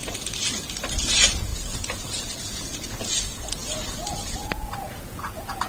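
Wooden spatula stirring and tossing cooked rice in a metal pan: faint scattered scrapes and light taps, a few of them a little louder.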